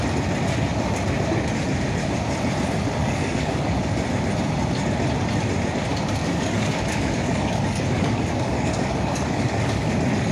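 Freight train of covered wagons running past at speed: a steady rumble of steel wheels on the rails, with clatter as the wheels cross rail joints. The noise falls away right at the end.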